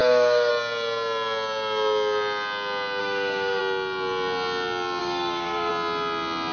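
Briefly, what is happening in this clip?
Federal Signal Thunderbolt 1000T siren sounding a steady alert, a loud two-tone chord held at one pitch.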